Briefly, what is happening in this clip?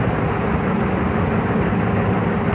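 Steady mechanical hum and hiss, like a running fan or motor.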